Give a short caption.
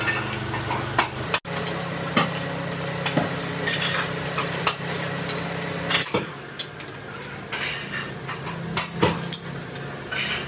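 Thin steel tubes clinking and clanking against each other and a steel jig as they are handled and worked.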